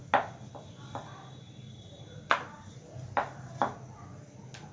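Wooden rolling pin rolling out dough on a stone countertop, knocking sharply against the counter about seven times at uneven intervals. A low steady hum runs underneath.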